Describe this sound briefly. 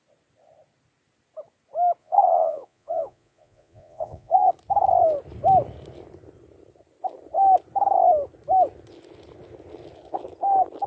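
Spotted dove cooing.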